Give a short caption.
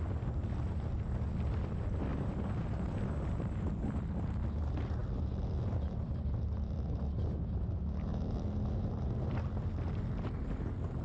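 Off-road vehicle running steadily at speed on a sandy dirt track, with a low, even engine and drivetrain drone and wind buffeting the microphone.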